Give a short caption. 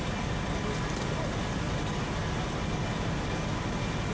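A parked fire engine running steadily, a constant loud drone with faint steady tones in it, and indistinct voices underneath.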